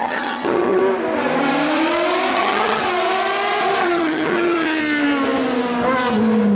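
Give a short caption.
Sports prototype race car engines at high revs on a hill climb. The first car accelerates hard, rising in pitch, with quick breaks for gear changes.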